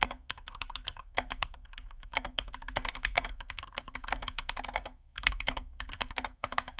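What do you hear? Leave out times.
Fast, irregular clicking and tapping with hardly a break, over a faint steady hum.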